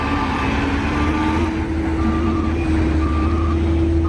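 Heavy eight-wheel dump truck's diesel engine running with a steady low rumble, while a reversing alarm beeps about once a second, each beep about half a second long.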